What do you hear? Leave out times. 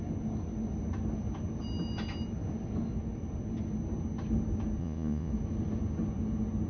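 Škoda RegioPanter electric multiple unit running, heard from the driver's cab: a steady rumble of wheels on track with a faint, slightly drifting traction whine and occasional clicks.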